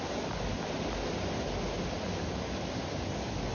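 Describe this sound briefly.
Rushing water of a mountain stream tumbling over boulders: a steady, even noise.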